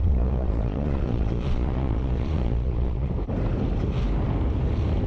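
Steady wind rushing over the microphone, with ocean waves washing against the side of a boat.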